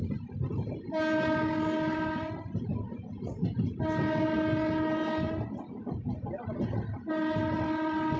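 Indian Railways electric locomotive horn sounding three long, steady blasts, each about a second and a half, over the continuous rumble of the coaches running on the rails.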